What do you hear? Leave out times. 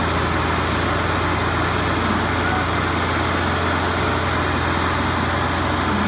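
Tractor diesel engines running hard and steady under heavy load: two tractors, one a Massey Ferguson 375, straining against each other on a chain in a tug-of-war, making a constant low drone.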